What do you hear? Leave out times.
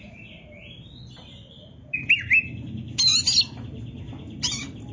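Oriental magpie-robin (kacer) singing vigorously: a fast run of short, varied whistles and chirps mixed with harsh notes, with a brief pause early on.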